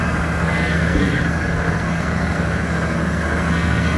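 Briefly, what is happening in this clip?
Excavator's diesel engine running steadily as it digs soil, with scattered sharp knocks and clanks from the working bucket and arm.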